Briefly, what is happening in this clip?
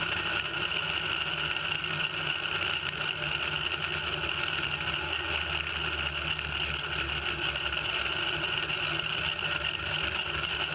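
Steady, loud rush of wind over a trolley-mounted camera's microphone together with the zipline trolley's pulleys running along the steel cable at speed, a constant rumbling rush with a steady whine in it.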